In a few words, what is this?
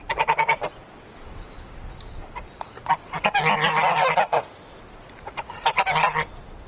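goose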